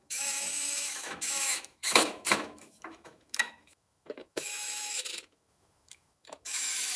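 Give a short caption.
Larger Xiaomi cordless electric screwdriver's motor whirring in short bursts, about seven of them, as it drives screws in.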